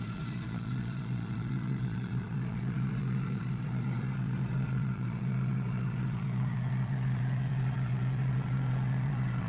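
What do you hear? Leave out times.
Riding rice transplanter's small engine running steadily, growing louder as the machine comes closer.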